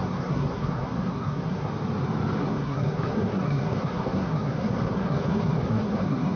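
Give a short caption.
John Deere 8R tractors' diesel engines and the KMC peanut pickers they pull run steadily.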